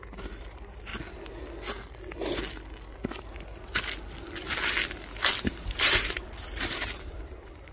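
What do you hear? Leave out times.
Footsteps of a hiker on a forest trail, with leaves and twigs rustling and crunching as the hiker brushes through undergrowth.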